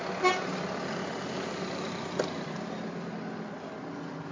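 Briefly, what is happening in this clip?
Caterpillar 950C wheel loader's diesel engine running while it holds a heavy compressor slung from its raised bucket.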